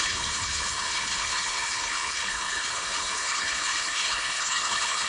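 Steam locomotive letting off steam: a loud, steady hiss of escaping steam.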